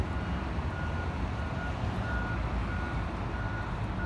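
Reversing alarm beeping steadily, one short tone about every two-thirds of a second, over a steady low rumble.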